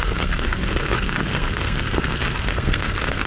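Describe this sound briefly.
Steady rain falling, with many small drops ticking sharply close by.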